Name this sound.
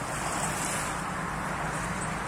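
surf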